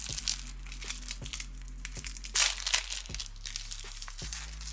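Clear plastic wrapper crinkling and rustling as a sheet of clear plastic cards is handled and pulled out of it. The rustling is irregular and is loudest about two and a half seconds in.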